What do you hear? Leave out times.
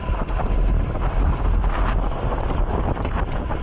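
Steady wind noise on the microphone of a camera mounted on a road bike moving at race speed in the rain, mixed with the hiss of tyres on wet road and scattered small clicks.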